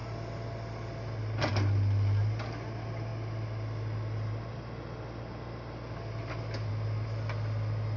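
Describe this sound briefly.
Case 770EX backhoe loader's diesel engine running steadily while digging and loading soil, growing louder in several spells under load, with a few sharp clanks from the bucket and arm.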